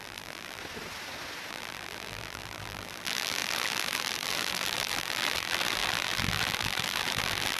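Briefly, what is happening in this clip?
Heavy tropical rain pouring in a steady, dense hiss, with low rumbling gusts of wind now and then.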